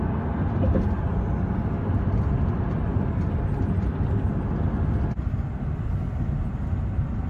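Road and engine noise inside a moving car's cabin: a steady low rumble, with a brief break about halfway through.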